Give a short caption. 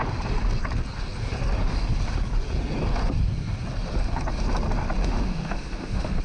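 Propain Tyee full-suspension mountain bike ridden fast down a dirt trail, heard from an on-board camera: steady wind noise on the microphone, tyres rolling on dirt, and the chain and frame rattling and knocking over bumps.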